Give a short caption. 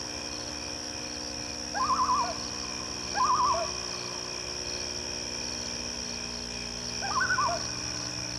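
An owl hooting.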